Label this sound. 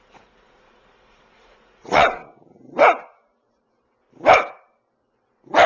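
dog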